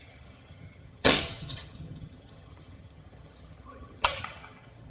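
Two sharp cracks of a jai alai ball (pelota) hurled from a cesta and striking the fronton wall, about three seconds apart, the first the louder, each followed by a short echo.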